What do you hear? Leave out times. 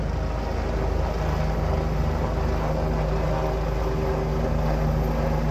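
Helicopter coming in to land, hovering low and descending: loud, steady rotor and turbine noise with a low hum underneath.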